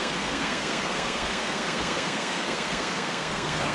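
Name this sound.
stream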